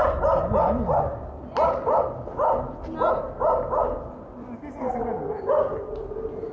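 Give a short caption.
A dog barking.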